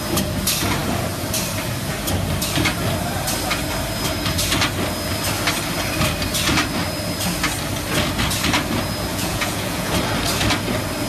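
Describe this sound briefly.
Aluminum hot-forging machinery running: a loud, steady drone and hum with frequent irregular metallic clatter and knocks.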